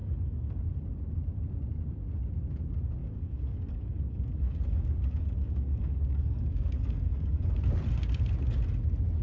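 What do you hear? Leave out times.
Airbus ACJ319neo cabin noise on final approach, a steady low rumble.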